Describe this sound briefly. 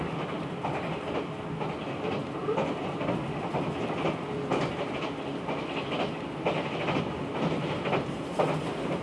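Inside a 485-series electric train car running at speed: a steady rumble of wheels on rail, with repeated clicks and clacks from the rail joints.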